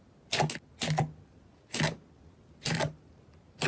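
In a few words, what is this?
slime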